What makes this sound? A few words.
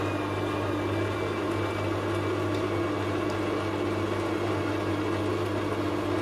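stand mixer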